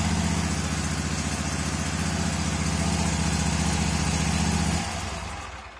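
Toro TimeCutter SS4225 zero-turn mower's engine running steadily just after starting, then stopping about four and a half seconds in and dying away over a second. It starts and runs with its failed brake controller bypassed by jumper wires.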